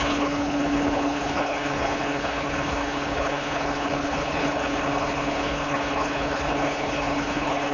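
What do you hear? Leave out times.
Vertical milling machine running steadily while its milling cutter takes a cut across an aluminium block. The machine's pitch shifts a few times.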